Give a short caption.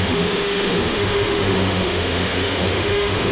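Riccar 100 upright vacuum cleaner running steadily as it is pushed back and forth over a hardwood floor.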